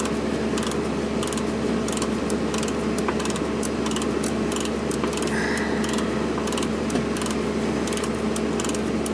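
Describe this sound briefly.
Central air conditioner condensing unit running steadily.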